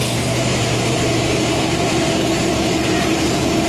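Steady industrial machine drone with a constant hum, and the crackle of a stick-welding (shielded metal arc) electrode burning against the steel.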